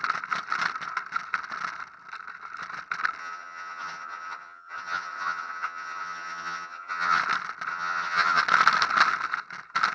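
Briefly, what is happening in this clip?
Mountain bike rattling and clattering down a rocky slate trail, with a dense run of small knocks from the bike and tyres over stones and steps.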